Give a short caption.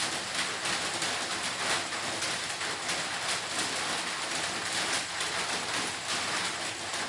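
A steady, even hiss with a fine crackle in it, unchanging throughout.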